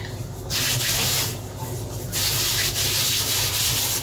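Flour being sprinkled over a rolled sheet of fresh noodle dough to dust it before cutting: two soft swishing rustles, a short one about a second in and a longer one from about two seconds in.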